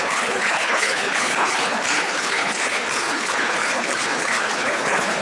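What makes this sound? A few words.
applause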